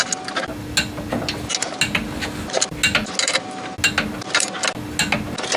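Ratchet head of a torque wrench clicking in short runs of sharp clicks as clutch pressure plate bolts are tightened to 14 ft-lb.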